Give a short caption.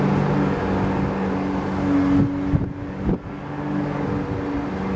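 A steady mechanical hum from a running motor or engine, made of several even tones that swell and fade slightly over a background rush.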